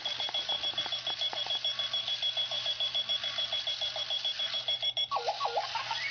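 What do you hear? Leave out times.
Two-wheeled runaway alarm clock sounding its alarm.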